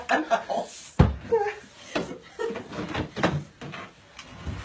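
A broom knocking several times against a tiled bathroom floor, the sharpest knock about a second in, with voices talking and laughing under it.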